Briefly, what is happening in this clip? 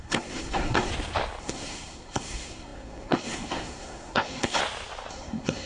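Small consumer fountain-and-battery firework going off.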